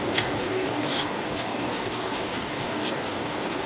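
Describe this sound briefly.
A pen writing on paper, faint scratching in many short quick strokes as words are written out.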